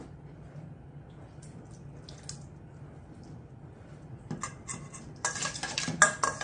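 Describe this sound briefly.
Metal spoon stirring and scraping a thick chili-oil sauce around a stainless steel mixing bowl: two long bouts of rapid clinking with a faint ringing from the bowl, and a quieter spell of scattered taps between them.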